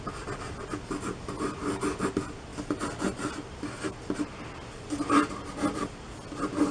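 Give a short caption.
Pencil scratching across watercolour paper in quick, irregular strokes as a sketch is drawn.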